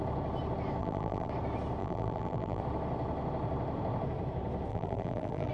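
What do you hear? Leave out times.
Caterpillar C-9 ACERT diesel engine of a Neoplan AN459 articulated city bus, heard from the rear seats inside the cabin, running with a steady drone.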